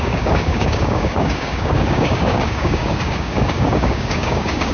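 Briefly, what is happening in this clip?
State Railway of Thailand local passenger train running at speed, heard at an open coach window: a steady rush of running noise with frequent irregular clacks of the wheels over the rail joints.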